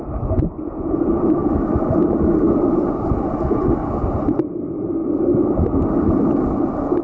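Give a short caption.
Muffled underwater noise picked up by a camera held underwater: a steady gurgling wash of water, dull and without any crisp highs, with scattered small knocks.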